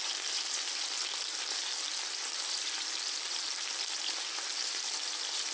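Curry puffs deep-frying in hot oil: a dense, even sizzle with fine crackling. It starts suddenly and cuts off abruptly near the end.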